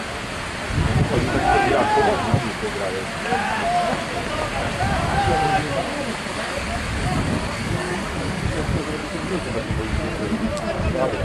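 Steady rushing noise of wind on the microphone, with low buffeting throughout. Shouting voices from the pitch come through between about one and a half and five and a half seconds in.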